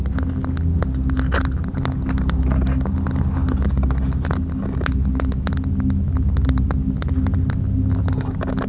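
Wood campfire crackling with scattered sharp pops, the two loudest about five seconds in, over a low steady drone.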